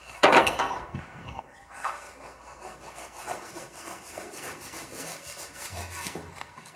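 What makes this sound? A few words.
rubbing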